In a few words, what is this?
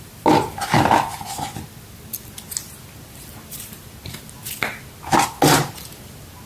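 slime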